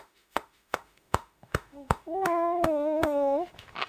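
A hand patting a baby rhythmically, about two and a half soft pats a second. About two seconds in, the baby lets out a long, steady, whiny fussing cry over the patting: sleep fussing as it resists falling asleep.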